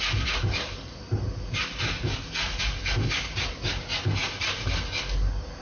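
Lemon peel rubbed against a hand grater for zest: faint rapid rasping strokes, about four a second. They pause briefly about a second in and stop near the end.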